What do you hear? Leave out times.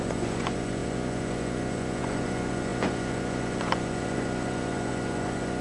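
Steady low hum made up of several held tones, with a few faint clicks.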